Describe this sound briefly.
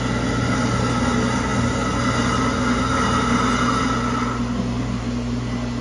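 Robot vacuum cleaner running on a hardwood floor.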